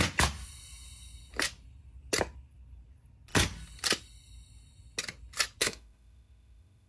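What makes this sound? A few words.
nail gun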